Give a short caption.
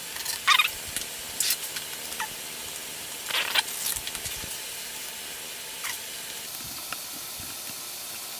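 A small screwdriver working screws at the edge of an LCD panel's aluminium back cover.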